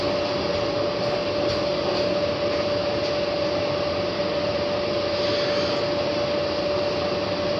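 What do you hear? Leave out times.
Hotpoint front-loading washing machine running its first rinse, the drum turning the wet laundry: a steady rushing noise with a constant whine over it.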